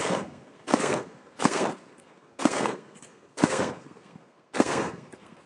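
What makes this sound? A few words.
fireworks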